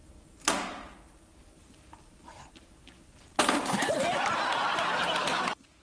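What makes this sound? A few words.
crowd laughter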